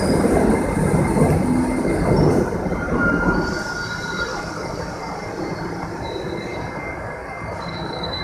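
R68A subway train's last car rolling past and slowing as it pulls into the station, the wheel and running noise fading, with short high-pitched squeals from the wheels and brakes in the second half.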